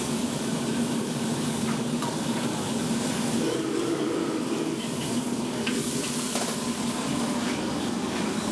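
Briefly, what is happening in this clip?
Steady loud roar from the gas burner of a commercial wok range, with food sizzling and frying in the wok as it is stir-fried, and a few faint clicks.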